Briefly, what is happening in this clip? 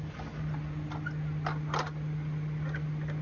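Steady low hum of an idling diesel truck engine.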